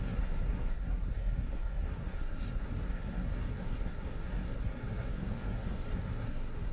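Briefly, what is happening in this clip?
Steady engine and tyre rumble of a car driving, heard from inside its cabin.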